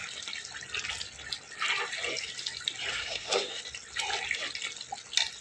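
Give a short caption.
Dry fish curry bubbling in a metal pan on a gas stove as a steel ladle stirs through it, with a few light clicks of the ladle against the pan.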